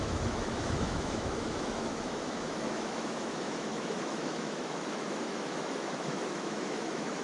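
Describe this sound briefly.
Steady rush of river water running over riffles.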